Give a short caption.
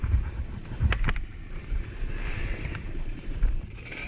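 Motorcycle ridden over a rough dirt trail: its engine runs under a heavy low rumble.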